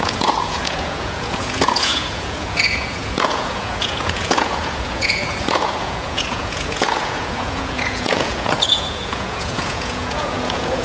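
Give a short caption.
Tennis balls struck back and forth by rackets in a rally.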